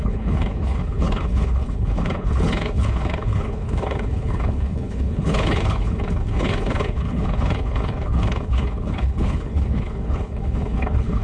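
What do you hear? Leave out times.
Interior of a moving bus: the engine runs with a steady low rumble and a faint whir, while the cabin fittings keep up a loose rattling and clicking.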